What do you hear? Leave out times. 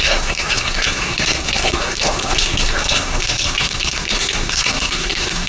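A litter of puppies eating together from steel feeding bowls: a dense, irregular patter of many quick wet lapping, licking and smacking sounds.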